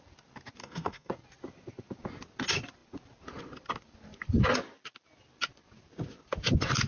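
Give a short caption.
Handling of a plastic battery adapter for a cordless impact wrench: scattered light clicks, taps and scrapes of plastic and tools.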